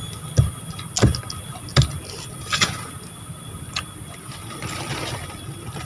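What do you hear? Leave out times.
Scattered clicks, snaps and rustles of twigs and sticks being handled as a stick-and-string snare trap is set on the ground.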